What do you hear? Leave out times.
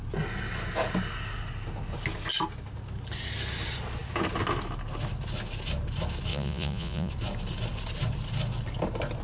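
Clicks, taps and rubbing of metal as the canister filter under a heating-oil tank is loosened by hand and its bowl taken off, over a steady low hum.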